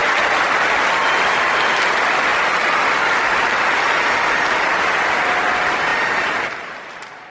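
Crowd applauding: a steady, dense clapping that fades out near the end.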